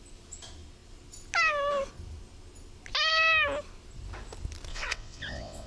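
Domestic cat meowing twice, the second meow louder and longer than the first.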